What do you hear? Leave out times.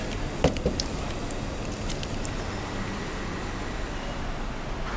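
Steady low background rumble.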